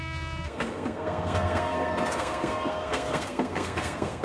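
Train horn sounding and cutting off less than a second in, then a train running with a clattering rattle of wheels on rail joints and a second long horn note.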